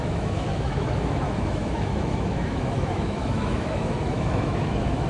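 Steady low rumble of background noise with indistinct voices mixed in; no separate mechanical sounds stand out.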